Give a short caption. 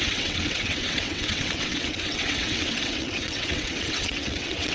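Bicycle rolling along a crushed-stone rail trail: a steady crunch and rattle from the tyres and frame, with a constant patter of small clicks.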